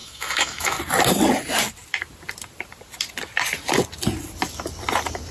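Thin plastic snack tray of a Nocilla Sticks pack being handled and its sealed lid peeled back, giving scattered faint crackles and clicks.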